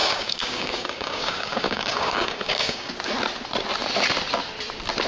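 Cardboard router box being handled and opened: faint scattered rustling and scraping of the cardboard, with a few sharper ticks, the clearest about half a second in and just before three seconds.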